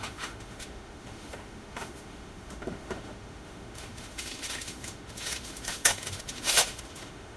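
Hands handling a trading-card box and its foil-wrapped pack: light taps and clicks, then crinkling of the foil wrapper from about halfway through, loudest near the end.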